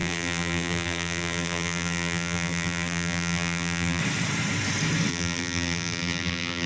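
A machine motor running steadily with a continuous, even hum.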